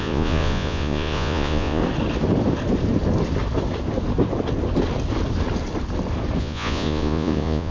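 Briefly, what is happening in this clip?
KTM EXC 300 TBI two-stroke dirt bike engine running steadily as the bike is ridden over a rough, stony trail, with occasional knocks from the bike bouncing over the ground. Wind buffets the microphone throughout.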